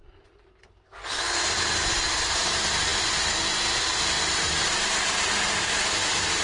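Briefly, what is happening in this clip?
Cordless drill spinning a nylon abrasive brush against the steel shaft of a Piaggio Ape 50 starter motor to clean its surface: a steady motor whir with a scrubbing hiss.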